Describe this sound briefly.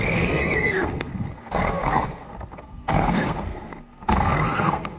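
Arrma Outcast 4S RC truck's brushless motor and drivetrain whining up and down in pitch as the throttle is worked, heard from on board, with the tyres churning over sand and shells.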